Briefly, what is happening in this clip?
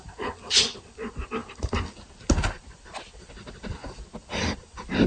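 German Shepherd panting and sniffing close to the microphone, in quick irregular breaths, with a few soft knocks.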